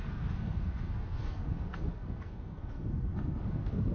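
Footsteps on a concrete sidewalk at walking pace, about two steps a second, over a steady rumble of wind on the microphone.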